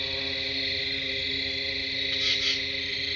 Tucked off of Quaker Bridge Road in the pine barrens of Wharton State Forest. Mostly hypnotic insect chatter and long-ranged traffic noise. A screech owl haunts late in the recording. One of many solo nights spent deep in the forest, simply listening. Fostex FR2-LE; AT3032)
NJ, USA